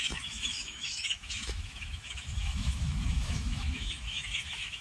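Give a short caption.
A huge flock of small dark birds calling all at once, a dense unbroken din of chatter.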